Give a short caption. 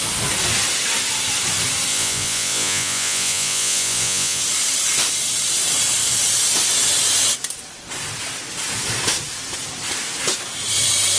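Hinge-production machinery running on a factory floor: a steady, loud hiss-like din.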